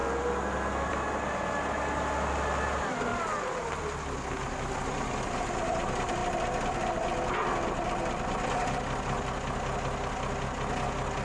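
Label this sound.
forklift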